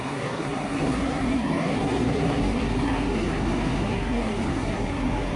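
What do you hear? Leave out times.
An off-road vehicle moving slowly over rough ground: a steady hum that dies away and later comes back, with several sharp knocks and thumps.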